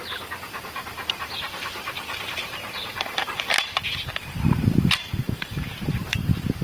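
KWA KMP9 gas blowback airsoft submachine gun fired in single shots: three sharp cracks about a second and a quarter apart, starting about three and a half seconds in, after a few lighter clicks.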